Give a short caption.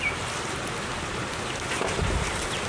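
Water splashing and dripping in a steel bowl as green chillies are swished and lifted out by hand.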